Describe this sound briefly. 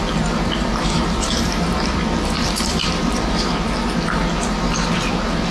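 Close mouth sounds of people eating rice and grilled chicken by hand: scattered wet clicks and smacks of chewing.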